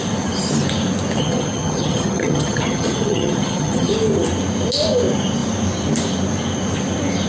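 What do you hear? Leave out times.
A pigeon cooing.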